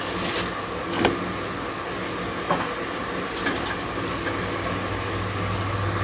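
Steady hiss of a pot of water with pork bones heating on the stove burner for blanching, not yet at a boil, with a few faint ticks. A low hum comes in about four and a half seconds in.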